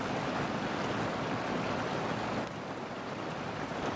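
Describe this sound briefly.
Monsoon rain falling steadily, a dense even hiss of rain on surfaces.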